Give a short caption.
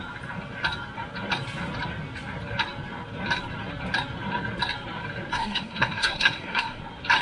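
John Deere 348 small square baler running in the field: a continuous clatter of rapid clicks and rattles over a steady whine, with a low engine hum underneath.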